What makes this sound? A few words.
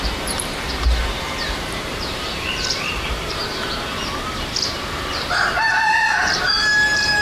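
rooster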